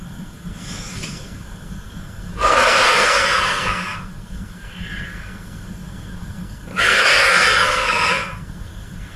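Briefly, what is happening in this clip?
A woman's forceful breaths out through the mouth while she holds a Pilates leg lift.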